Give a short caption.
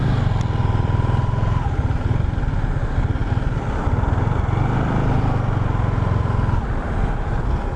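Motorcycle engine running while riding, under heavy wind rumble on the microphone.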